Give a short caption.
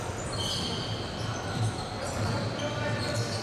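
Indoor basketball game in play: the ball bouncing on the court and many short, high sneaker squeaks on the floor, over a steady low hum and the voices of players and crowd.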